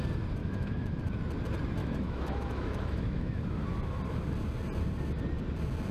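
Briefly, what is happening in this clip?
Motorcycle engine running under way with wind rushing over the microphone.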